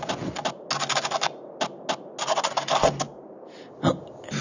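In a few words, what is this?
pencil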